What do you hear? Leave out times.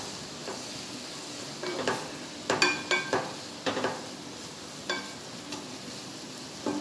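Chopped chicken sizzling as it is sautéed in a pot, stirred with a wooden spatula that knocks and scrapes irregularly against the pot's sides.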